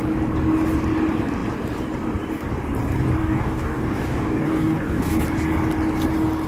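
Steady low outdoor rumble with a faint droning hum that fades in and out.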